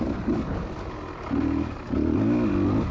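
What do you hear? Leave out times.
Small-bore two-stroke dirt bike engine revving up and down over and over as the throttle is worked on a trail.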